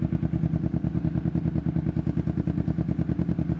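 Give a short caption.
Kawasaki Vulcan 650's parallel-twin engine breathing through a custom muffler.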